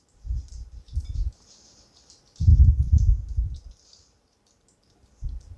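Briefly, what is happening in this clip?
Hands tearing slices of American cheese into a glass bowl of beaten eggs with a wire whisk in it: faint light clicks and ticks, with four short bouts of low dull thuds.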